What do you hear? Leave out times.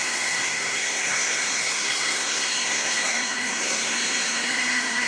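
Automatic pipe-welding arc on 4-inch carbon steel pipe, giving a steady hiss.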